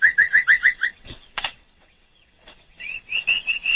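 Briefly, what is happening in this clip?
White-rumped shama (murai batu) singing: varied whistled phrases, gliding notes and fast trills, mixed with rapid dry clicking rattles.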